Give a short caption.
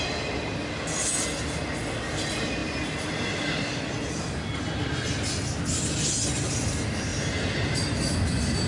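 Norfolk Southern double-stack intermodal freight cars rolling past with a steady rumble of steel wheels on rail. High-pitched wheel squeal comes and goes over it, along with an occasional sharp click.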